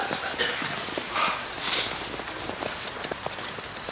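Footsteps on snow, a quick irregular run of soft steps from people walking briskly, with a short breathy hiss about halfway through.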